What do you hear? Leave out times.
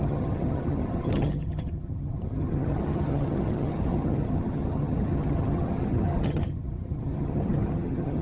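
Steady low rumble of engine and tyre noise inside a moving car's cabin.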